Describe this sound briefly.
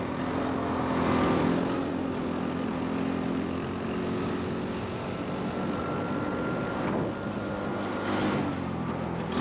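Go-kart running on a track: a steady motor drone with a thin high whine that slides up and down with speed.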